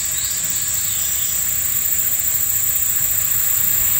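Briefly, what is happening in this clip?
Summer insect chorus shrilling steadily at a high pitch.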